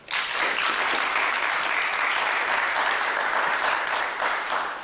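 Audience applauding: many hands clapping, starting about a third of a second in and dying down near the end.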